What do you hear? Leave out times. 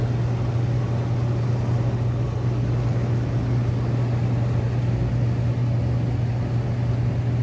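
Hot tub jets running: a steady low pump hum over the rush of churning water.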